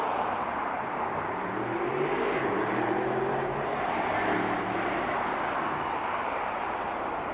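Red London double-decker bus driving past close by, its engine note bending in pitch over a few seconds, over steady road traffic noise.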